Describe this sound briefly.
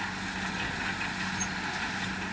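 HBXG crawler bulldozer's diesel engine running steadily under load as the blade pushes a pile of dirt, growing gradually louder as it draws closer.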